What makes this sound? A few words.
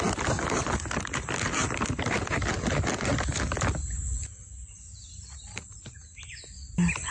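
plastic bag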